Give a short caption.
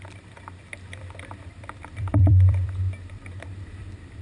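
Water sloshing under a floating ferry landing, a low rumble that swells and fades, with sharp knocks and thuds at uneven intervals as the landing shifts.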